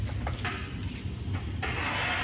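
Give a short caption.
Hand-pump pressure sprayer spraying insecticide in short hissing bursts.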